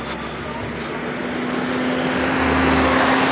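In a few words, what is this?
vehicle engine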